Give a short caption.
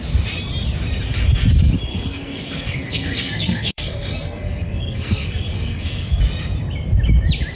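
Small songbirds chirping, with several rapid trills repeating many times and overlapping calls throughout. A few brief low thuds stand out as the loudest moments.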